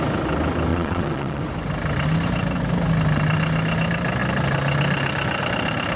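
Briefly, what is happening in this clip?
Off-road 4x4 engines working under load in snow and mud.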